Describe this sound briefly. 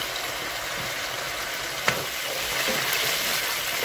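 Yoghurt-marinated chicken pieces sizzling steadily in oil in a non-stick frying pan as their juices cook off and they brown. A few sharp clicks of a slotted spatula against the pan as the pieces are stirred.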